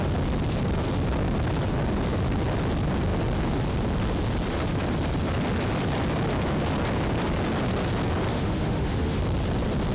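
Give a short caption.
Motorboat running at speed over open water: a loud, steady rush of engine, hull and water noise, overlaid with heavy wind buffeting on the microphone.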